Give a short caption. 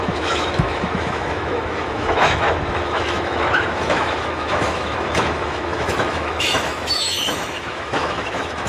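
CSX freight train rolling past at close range, diesel locomotives and hopper cars, its steel wheels clacking over the rail joints.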